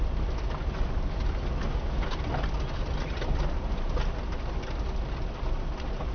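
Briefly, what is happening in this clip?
Suzuki Every kei van's small three-cylinder engine and running gear rumbling steadily as it drives slowly along a dirt campground track.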